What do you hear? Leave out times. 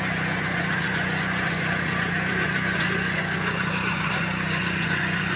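Honda petrol rotary tiller's small single-cylinder four-stroke engine running steadily under load as it tills soil, with a constant drone.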